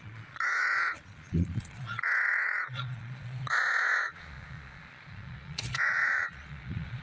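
A pet crow cawing four times, each harsh caw about half a second long and coming a second or more apart.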